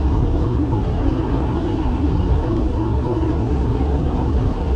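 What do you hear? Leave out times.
Steady wind rush over the microphone of a moving bicycle, mixed with road noise.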